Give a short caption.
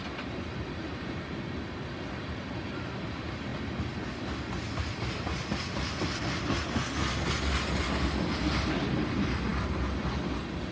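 Open-top hopper cars of a freight gravel train rolling past, a steady rumble with the wheels clicking over the rail joints.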